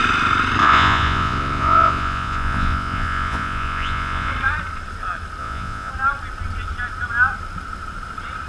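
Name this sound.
motorcycle engine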